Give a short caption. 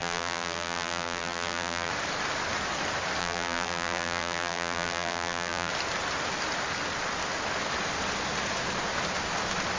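Steady rain: an even hiss of falling drops with a few slightly louder patters.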